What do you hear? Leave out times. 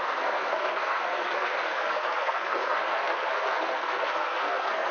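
Small rocky stream tumbling over stones and low cascades: a steady rush and splash of running water.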